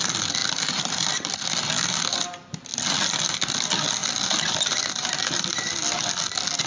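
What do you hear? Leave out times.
Hand-cranked wooden-box coffee grinder with a metal bowl grinding roasted coffee beans.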